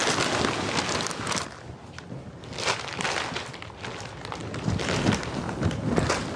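Clear plastic mattress wrapping rustling and crinkling as it is pulled off and pushed down around a mattress, loud at first, quieter around one and a half to two and a half seconds in, then louder again in irregular bouts.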